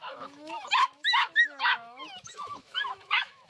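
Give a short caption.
A litter of puppies yipping and whining with many short, high calls.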